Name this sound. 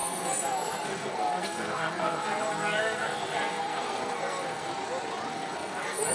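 siren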